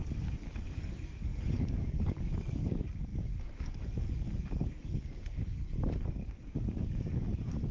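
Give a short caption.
Mountain bike ridden fast over a dirt-jump trail: a steady low rumble of tyres on dirt and wind buffeting the camera microphone, with frequent knocks and rattles from the bike over bumps and landings.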